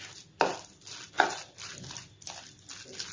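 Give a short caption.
A spoon stirring a thick rice-flour and curd batter with chopped coriander and mint leaves in a bowl.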